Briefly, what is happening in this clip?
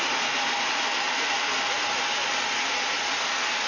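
Steam locomotive standing at the platform and venting steam: a loud, steady hiss.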